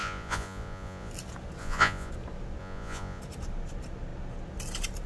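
Scissors cutting paper: a few faint, separate snips, the sharpest about one and a half seconds in.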